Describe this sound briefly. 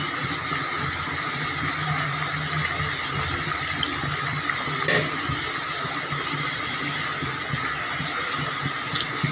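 Thick fish curry bubbling faintly in an aluminium pot as a ladle stirs it.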